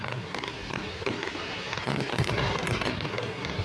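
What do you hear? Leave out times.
Fireworks display: aerial shells bursting in quick succession, dozens of sharp bangs over a continuous crackle.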